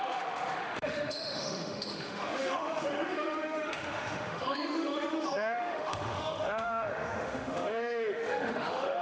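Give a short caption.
Game sound of a basketball being dribbled and bounced on a gym floor, with players' voices calling out, echoing in a large hall.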